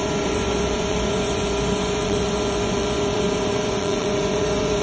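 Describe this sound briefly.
Hydraulic metal-chip briquetting press running, its hydraulic pump giving a steady hum.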